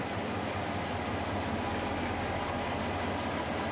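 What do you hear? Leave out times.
Diesel locomotive pushing a carriage set slowly past: a steady engine rumble and wheel rolling noise, with a faint, high wheel squeal over it.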